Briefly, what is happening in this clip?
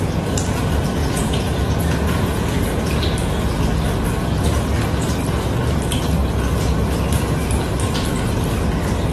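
Raindrops dripping into a basement: many small, irregular drips over a steady low background rumble.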